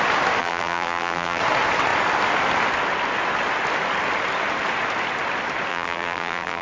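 Theatre audience applauding steadily, then slowly fading out over the last few seconds.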